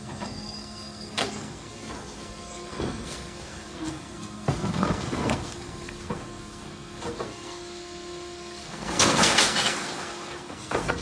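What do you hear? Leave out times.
Electric Mack LR New Way Sidewinder garbage truck at work: steady electric whines that start and stop as its machinery runs, with clicks and knocks, and two louder rushing bursts.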